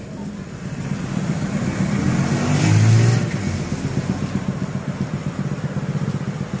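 Motorcycle engine idling close by with a steady, rhythmic low putter. About two and a half seconds in, a vehicle engine revs up and passes, rising in pitch; this is the loudest moment.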